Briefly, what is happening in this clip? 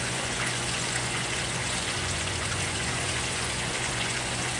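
Steady, even background hiss with a water-like sound and a faint low hum underneath. There are no calls from the perched belted kingfisher.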